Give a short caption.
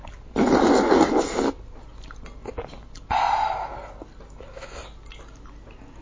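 Slurping and chewing of braised glass noodles with rice.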